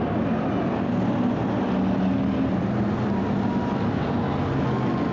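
Dirt-track stock cars running laps together, several engines going loud and steady as they pass.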